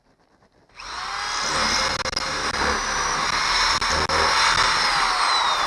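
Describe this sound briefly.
DeWalt power drill running, drilling into the boat's bow deck.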